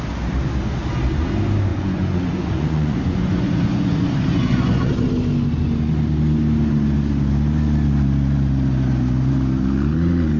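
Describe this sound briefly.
McLaren P1's 3.8-litre twin-turbo V8 running at low speed.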